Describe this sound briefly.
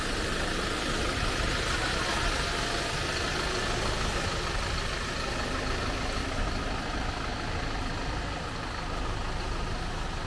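Steady low rumble of outdoor street ambience, with no distinct events.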